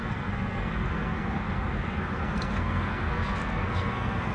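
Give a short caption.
Steady running noise of a car heard from inside its cabin.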